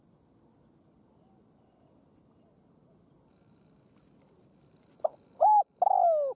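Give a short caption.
Spotted dove calling: three phrases of cooing notes, each a short note, a held coo, a longer coo that falls in pitch, and a short closing coo.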